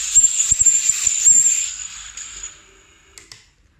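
Brushless motors of an armed FPV quadcopter, props removed, whining at high pitch and surging up and down in short bursts as the quad is moved by hand, with a few low knocks. This is the flight controller speeding the motors to hold its attitude against the outside force, which is normal behaviour; the whine fades out about two and a half seconds in.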